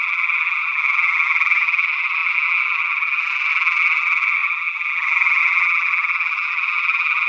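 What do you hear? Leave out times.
Chorus of gray treefrogs trilling, their calls overlapping into a loud, steady din.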